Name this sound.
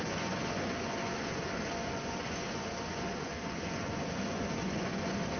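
ocean waves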